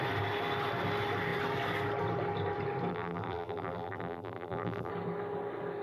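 Water running under tap pressure through a miniature clay model toilet and swirling in its bowl: a steady rush with a constant whine underneath, and the hiss eases about one and a half seconds in.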